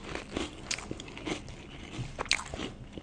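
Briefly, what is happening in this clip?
A person chewing a crisp round cracker spread with canned chicken salad: faint, irregular crunching.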